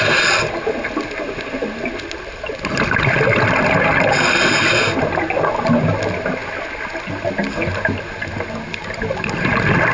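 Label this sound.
scuba bubbles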